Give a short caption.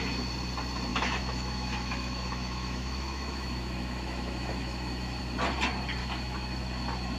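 Komatsu PC75UU mini excavator's diesel engine running steadily while the machine works earth, with a few sharp clanks.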